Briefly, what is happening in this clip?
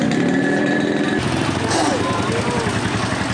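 Busy market ambience: a vehicle engine running steadily under people's voices.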